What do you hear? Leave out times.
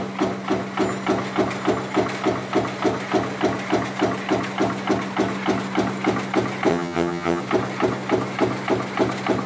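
Razor wire production machinery running.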